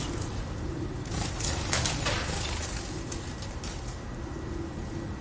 Winter birds at bird feeder, flying eating, calls, wide stereo spaced EM172s. Niagara-on-the-Lake.